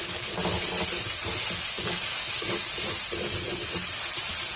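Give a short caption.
Onion, ginger-garlic paste and Kashmiri chilli powder sizzling in oil in a metal kadai.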